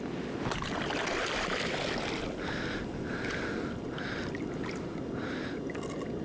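Water splashing and a few sharp knocks beside a kayak as a hooked cabezon is brought in, then short swishes of water at an even pace, just under two a second, over a steady wash of wind and sea.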